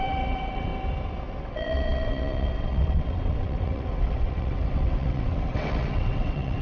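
A two-note chime, a higher note then a lower one, each ringing out and fading over about a second, over the low rumble of a train pulling into the station. The rumble holds and grows, with a short hiss about six seconds in.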